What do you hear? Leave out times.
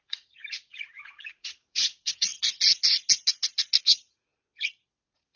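Budgerigar chirping in short bursts.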